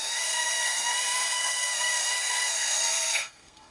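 LEGO NXT motor driving the paper conveyor belt through its rollers, a steady geared whine that cuts off suddenly about three and a half seconds in. It runs because the ultrasonic sensor is being set off by the hand near it, and it stops when the timed run ends.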